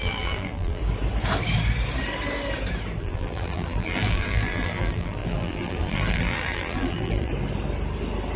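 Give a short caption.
Diesel engine of a ten-wheel dump truck running steadily while its tipper bed is held raised to dump soil, with a few short hissing bursts.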